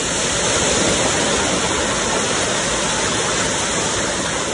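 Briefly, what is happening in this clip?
Small ocean waves breaking and washing up a sandy beach.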